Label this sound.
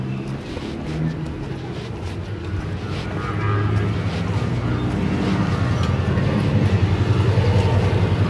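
car engine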